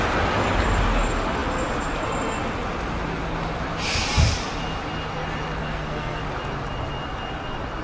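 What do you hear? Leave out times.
Single-deck diesel bus, an Alexander Dennis Enviro200, running low as it pulls in and stops.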